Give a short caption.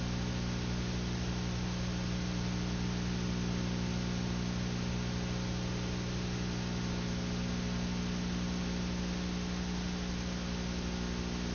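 Loud, steady electrical mains hum, a low buzz with a stack of overtones, under constant hiss and with no other sound: line noise on a blank, black stretch of the tape's playback.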